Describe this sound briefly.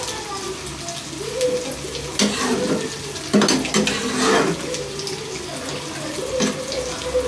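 Steel ladle stirring a thick fish curry in a metal kadai: wet sloshing of the gravy.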